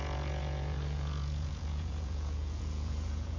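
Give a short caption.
A nearby engine runs steadily with a deep hum.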